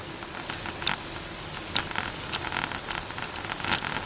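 Steady hiss of road and cabin noise inside a moving car, picked up by a dashcam, with a few sharp, irregular clicks.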